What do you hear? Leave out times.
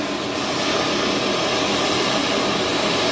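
Auxiliary power unit of a parked Bombardier CRJ-200 running steadily, with the main engines not yet started: a constant whine over a steady rush, unchanging in pitch.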